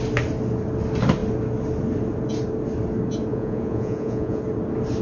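Room tone with a steady hum, broken by a few light clicks and handling noises, two of them in the first second and a half.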